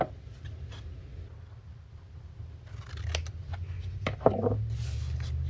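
Scissors cutting paper: a few short, sharp snips with paper being handled in between.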